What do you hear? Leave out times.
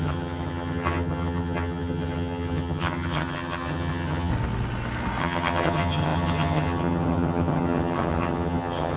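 Kubota KX121-3 mini excavator's diesel engine running steadily, with several sharp metal clanks over it as the machine works.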